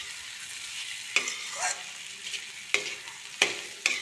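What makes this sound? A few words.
spatula stirring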